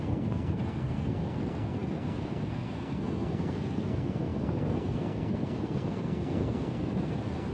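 Muddy floodwater rushing and churning through rapids in a swollen river, making a steady, even noise.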